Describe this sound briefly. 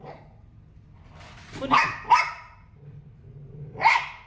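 Large white long-haired dog barking at a cat in short, sharp barks, in groups.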